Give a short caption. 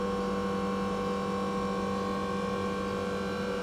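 Angle grinder with a cup brush running and scrubbing rust off a steel blade.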